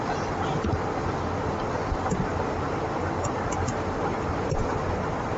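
Computer keyboard keystrokes: a handful of separate, unhurried clicks spaced irregularly, over a steady low background hum.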